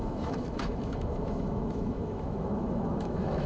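Steady low rumble of wind buffeting the microphone, with a single sharp click about half a second in as a bungee cord is unhooked from the stacked buckets.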